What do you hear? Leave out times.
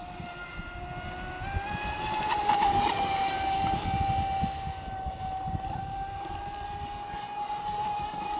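Electric motor whine of a Cyber Storm 33 mono RC speedboat running at speed on the water.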